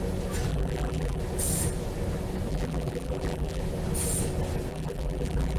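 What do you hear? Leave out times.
Alco RS8 diesel-electric locomotive running steadily under way, heard from on board: a loud, even engine drone.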